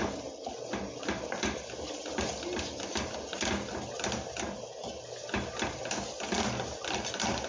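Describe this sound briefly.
Wooden spoon scraping and tapping against an aluminium saucepan while stirring a thick butter-and-flour roux, in a quick, irregular run of small knocks and scrapes.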